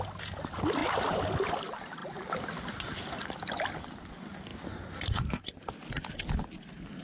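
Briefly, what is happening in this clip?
Water sloshing and splashing around wading legs and a landing net being handled in the water.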